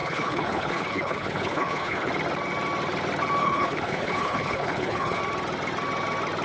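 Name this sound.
truck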